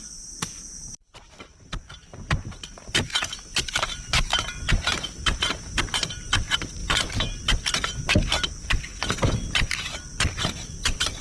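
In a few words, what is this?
pick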